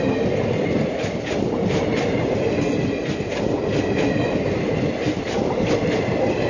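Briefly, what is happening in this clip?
Electric locomotive's horn sounding, breaking off briefly and resuming.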